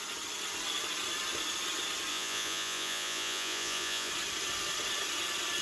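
Kenwood kMix stand mixer's motor running steadily at high speed, its dough hook kneading naan dough in a stainless steel bowl. It gets a little louder about half a second in as the speed comes up.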